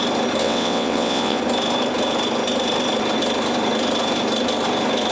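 Metal lathe running steadily while a twist drill in the tailstock bores into the end of a spinning high-tensile steel crankshaft blank, drilling the hole for an M4 thread. A steady high whine sits over the running noise.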